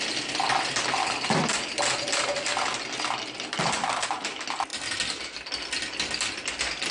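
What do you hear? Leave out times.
Many marbles rolling down wooden marble-run chutes, clicking and clattering against the wood and each other and spilling into plastic toy dump truck beds.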